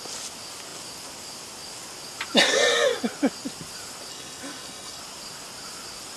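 Crickets chirring steadily in the background, broken about two and a half seconds in by a brief, loud clatter with a squeal.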